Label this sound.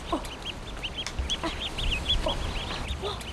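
duckling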